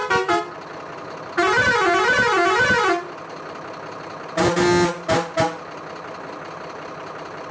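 Truck air horn sounding: a few quick short toots, then a longer warbling blast whose pitch rises and falls about three times, then three more short toots.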